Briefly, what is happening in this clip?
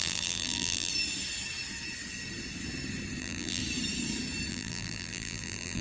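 Loaded coal train's gondola cars rolling past: a continuous low rumble of wheels on rail under high-pitched wheel squeal that swells and fades several times.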